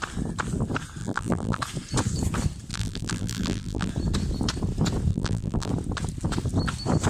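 A runner's footsteps striking a wet road in a quick, even rhythm, picked up by a handheld phone that jostles with each stride.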